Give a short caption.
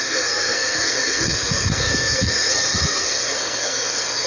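Steady high-pitched outdoor hiss.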